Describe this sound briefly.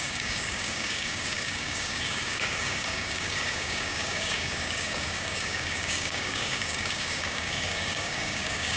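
Recorded steady rainfall: an even hiss of rain with many small drop ticks scattered through it.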